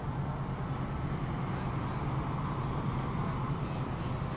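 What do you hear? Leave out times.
Steady low drone of an idling engine.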